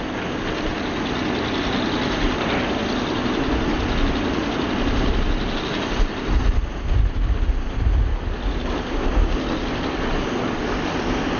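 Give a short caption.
Matador Shantui ME315 excavator's diesel engine and hydraulics working as it digs and swings loads, a steady hum under heavy low rumbling that swells and fades.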